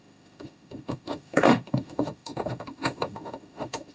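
Small clicks and rattles of plastic and metal as the replacement trigger switch and its wire connectors are handled and fitted into the opened housing of a Makita cordless drill, with one sharper, louder click about one and a half seconds in.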